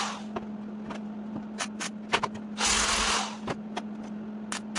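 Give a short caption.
MIG welder stitching a thin sheet-metal window panel into a truck cab.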